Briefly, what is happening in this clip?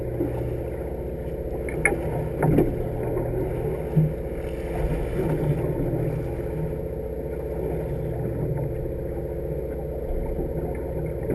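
Sportfishing boat's engine running with a steady hum, broken by scattered short knocks, about a dozen of them.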